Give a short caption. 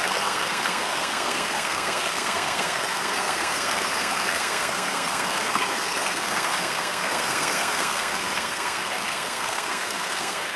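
Small rocky hill stream rushing and splashing over stones and small cascades.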